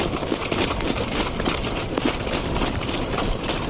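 Wind rumbling over a microphone carried in a jog cart behind a trotting horse, with light scattered clicks and rattles from hooves and cart and one sharp knock about two seconds in.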